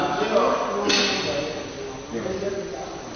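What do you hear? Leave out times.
Badminton rackets striking a shuttlecock in a doubles rally: about five sharp cracks.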